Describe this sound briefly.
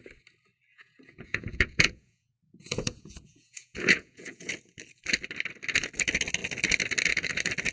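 Close-up crackling, scraping and clicking handling sounds.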